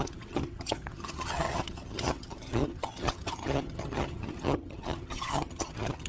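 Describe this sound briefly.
A person biting and chewing a block of ice frozen in a plastic bottle: a dense, unbroken run of crunches and cracks.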